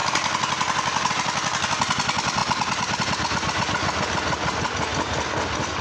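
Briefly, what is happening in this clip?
Jiang Dong D33 horizontal single-cylinder diesel engine running with a fast, loud firing chatter.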